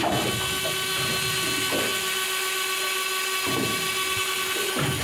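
Daiwa Tanacom 500 electric reel whirring steadily as its spool spins and pays out line under a sinking lead, a high, even whine. A few soft knocks sound through it.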